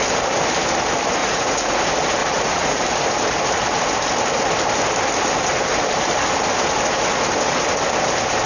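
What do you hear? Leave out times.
Steady rain falling on leafy trees and garden plants, an even, unbroken hiss.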